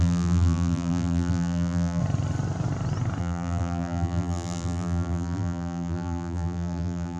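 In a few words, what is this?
vehicle engine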